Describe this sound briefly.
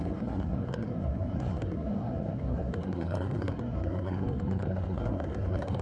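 Detroit Diesel Series 60 engine of an MCI D4000 coach running steadily under way, heard from the rear seats inside the bus, with occasional clicks and rattles.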